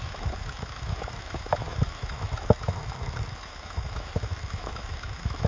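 Footsteps crunching in deep snow: a few faint, irregular crunches and knocks, muffled by an action camera's waterproof housing.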